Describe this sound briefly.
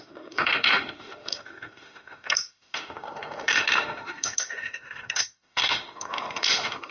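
Glass marbles rolling down wavy grooves carved in wooden boards, clicking and clinking against each other over a low rolling rumble. The sound comes in short runs, broken by brief gaps of silence.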